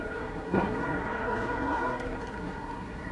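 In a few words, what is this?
train horn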